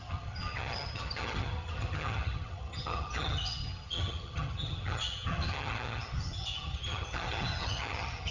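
Squash rally: repeated sharp knocks of the ball off rackets and the court walls at irregular intervals, with short squeaks of sneakers on the wooden floor.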